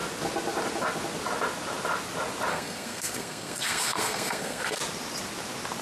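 Pen writing on a paper card, faint scratches and squeaks, then the card is picked up and bent with louder paper rustles and clicks about three and a half seconds in.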